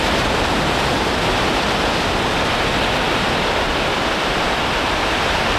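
Ocean surf breaking on the beach, a steady hiss without pauses.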